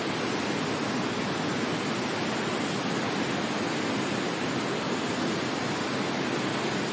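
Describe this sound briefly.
Waterfall.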